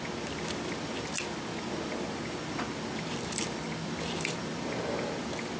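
Small fly-tying scissors snipping hackle fibres, trimming the hackle flat along the bottom of the fly. Three short, sharp snips, one about one and a half seconds in and two more later, with a few fainter ticks between.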